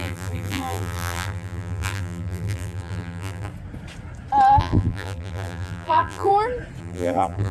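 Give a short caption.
Indistinct voices over a low steady hum with light scattered clicks and scuffs.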